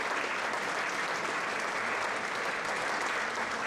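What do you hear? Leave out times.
Concert audience applauding.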